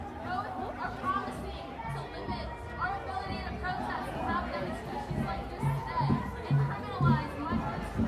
Portland Pl, London, UK - March Against Racism
England, United Kingdom